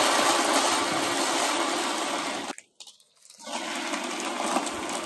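Water from a pumped garden hose rushing into a plastic bucket. It fades gradually, cuts out for about a second, then runs again more quietly.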